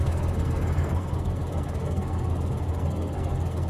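John Deere 6930 tractor's diesel engine idling steadily nearby, a low, even hum.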